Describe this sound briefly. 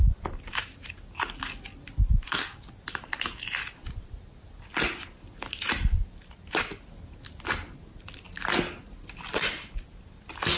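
Soft modelling clay being pulled from a plastic tub and squeezed by hand, giving irregular sharp, sticky clicks and pops.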